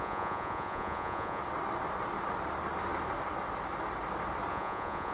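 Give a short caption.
Three-car KiHa 48/KiHa 40 diesel railcar train moving slowly through a station: a deep diesel rumble with thin, high-pitched metallic squeals from the running gear.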